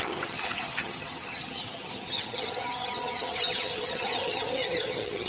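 Small birds chirping in quick runs of high notes from about two seconds in, over a steady outdoor background, with a few sharp clicks near the start.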